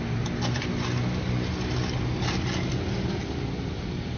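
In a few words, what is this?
traffic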